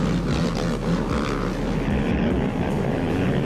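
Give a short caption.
Engines of a pack of racing quad ATVs running together: a steady, dense engine noise.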